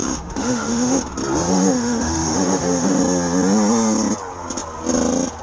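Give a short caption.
Yamaha enduro dirt bike's engine being ridden hard, revving up and down again and again, with short drops in sound as the throttle is rolled off.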